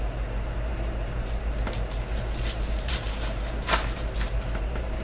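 A foil trading-card pack wrapper being crinkled and torn open by hand: a run of crackles, sharpest about three and then four seconds in, over a steady low hum.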